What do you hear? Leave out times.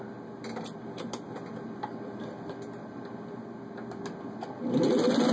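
Singer 15-91 sewing machine stitching through a 1/8-inch leather belt: the motor whines up in pitch as it gets going.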